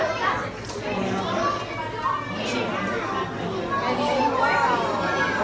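Indistinct chatter of a crowd of visitors, mostly children's voices talking and calling out, with no single clear voice up front.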